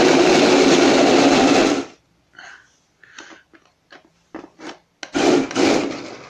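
Flytec amphibious RC stunt car's electric drive motors and gearing whirring loudly as it drives across a hard floor for about two seconds, then a few short clicks and blips, then another whirring burst about two-thirds of the way through that fades out. The owner judges the motors faulty.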